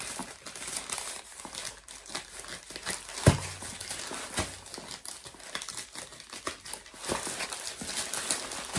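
Parcel packaging crinkling and rustling as it is cut and pulled open by hand, in irregular crackles, with a sharp thump about three seconds in and a few lighter knocks later.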